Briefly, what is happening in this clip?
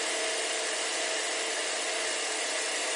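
Steady whooshing hum of a Proton Wira's engine bay running, with the electric radiator fan blowing, while the newly fitted radiator is filled with coolant.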